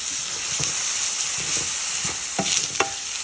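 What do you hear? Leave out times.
Onions, peppers and spices frying with a steady sizzle in a pot while a wooden spoon stirs them, knocking and scraping against the pot many times.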